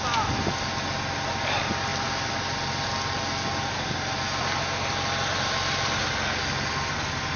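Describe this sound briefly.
Off-road 4x4 engine revving up and down repeatedly as the vehicle drives through mud, over a steady low hum.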